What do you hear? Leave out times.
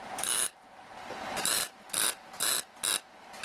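MIG welder laying a series of short tack welds on steel.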